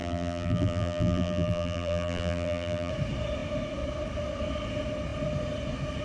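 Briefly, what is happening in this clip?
Electric commuter train running at speed, its traction motors whining in a tone that falls steadily in pitch as the train slows.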